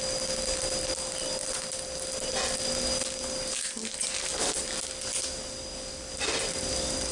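Soft rustles and a few light taps from handling a plastic piping bag of whipped cream while decorating a cake, over a steady electrical hum.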